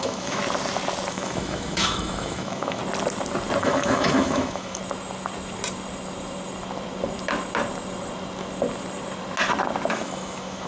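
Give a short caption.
Soy and red wine braising sauce bubbling at a simmer in a stainless steel pan around pork ribs, with a metal spoon stirring and several sharp clinks of the utensil against the pan.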